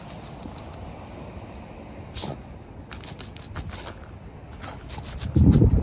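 Shiba Inu digging in loose dirt, its front paws scraping and scattering soil in quick, uneven strokes. A brief louder low rumble comes about five and a half seconds in.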